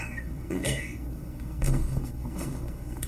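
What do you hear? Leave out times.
A man with a head cold coughing.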